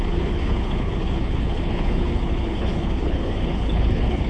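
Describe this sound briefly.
Semi-truck's diesel engine running steadily while backing a 53-foot trailer.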